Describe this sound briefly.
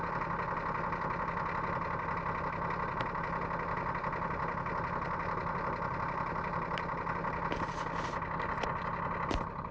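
A steady mechanical hum that holds unchanged throughout.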